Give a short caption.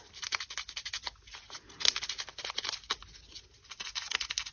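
Small paper label rubbed against the foam pad of a hand-held ink blending tool: a faint, fast, scratchy rubbing made of many tiny ticks.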